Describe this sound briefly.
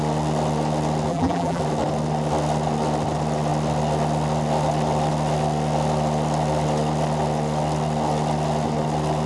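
A motor running steadily at one constant pitch, without revving or change.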